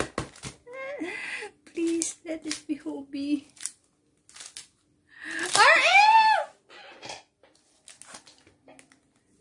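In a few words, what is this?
knocking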